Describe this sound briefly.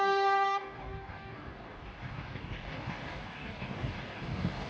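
A TEP70BS diesel locomotive hauling a suburban passenger train approaches and passes.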